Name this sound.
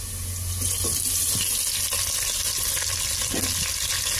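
frying food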